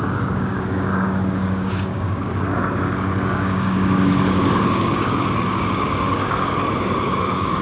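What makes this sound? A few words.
motor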